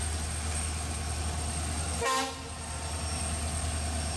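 Diesel locomotive drawing a passenger train past, its engine rumbling steadily under the hiss of heavy rain, with one short horn blast about two seconds in.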